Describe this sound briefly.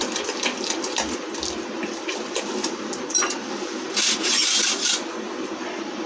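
Semolina (rava) idli batter being mixed by hand in a glass bowl with Eno fruit salt just stirred in: rapid fine wet clicks and squelches.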